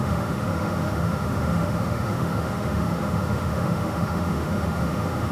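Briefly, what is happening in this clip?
A steady low hum of background machine noise, even and unchanging.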